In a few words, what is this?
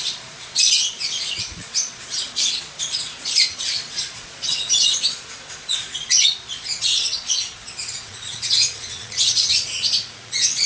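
chirping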